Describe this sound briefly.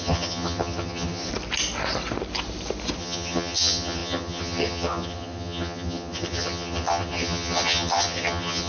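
Stir-fried crab being eaten by hand: shells cracking and being picked apart.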